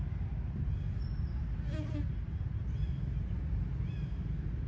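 Outdoor ambience: a steady low rumble, with faint short high chirps scattered through and one brief pitched call about two seconds in.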